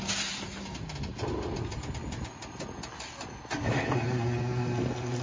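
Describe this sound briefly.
Autocar WX garbage truck's diesel engine and Heil PowerTrak rear-loader hydraulics running while the packer cycles.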